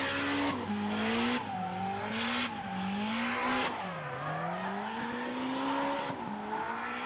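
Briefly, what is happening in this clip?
Drifting Toyota AE86 coupe with a swapped-in Honda F22C four-cylinder engine: the revs climb and drop sharply again and again as the throttle is worked.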